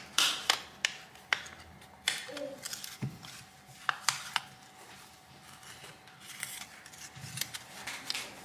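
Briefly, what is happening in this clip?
Thin metal pry tool working around the edge of a Samsung Galaxy S20 FE's plastic back cover, with an irregular run of sharp clicks and snaps as the cover flexes and the factory adhesive is released.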